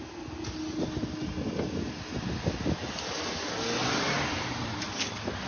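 Road traffic at a level crossing: cars pull away and drive across once the barriers have lifted, their noise building from about three seconds in. This follows a low, uneven clattering rumble in the first few seconds.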